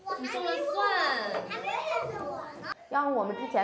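Speech only: a young child saying in Mandarin "I planted garlic!" in a high voice. About three seconds in, a woman begins speaking in Mandarin.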